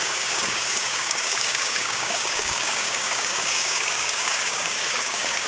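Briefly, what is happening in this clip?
A small mountain stream trickling over rocks: a steady, gentle rush of running water, with a few soft low thumps.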